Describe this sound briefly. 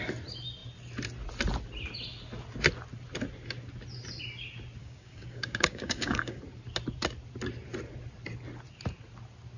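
Irregular light clicks and scrapes of a knife carving a wooden spoon. A few short bird chirps come and go.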